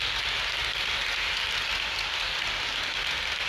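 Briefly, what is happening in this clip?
HO-scale model train, an SBB Re 4/4 IV locomotive model hauling passenger coaches, running on the layout's track.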